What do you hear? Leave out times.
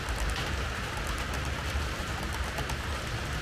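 H0-scale Märklin model train running on the layout: a steady low rumble and whir with many light, irregular clicks throughout.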